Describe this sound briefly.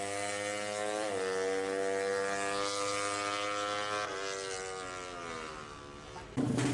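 Suzuki Satria FU drag bike's single-cylinder four-stroke engine with a DOS exhaust, first accelerating away at full throttle, its pitch climbing through several gear changes and fading as it pulls off.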